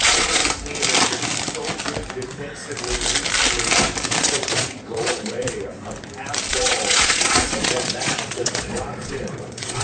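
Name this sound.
card pack wrapper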